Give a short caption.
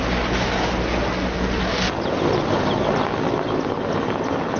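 A crowd of onlookers talking and calling out over a steady low hum of street and engine noise.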